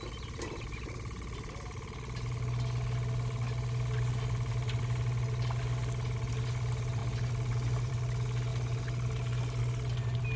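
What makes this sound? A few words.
electric motor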